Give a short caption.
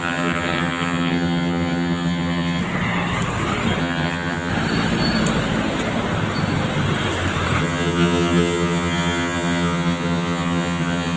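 Road traffic passing close by: car and motorcycle engines running and tyres on the road.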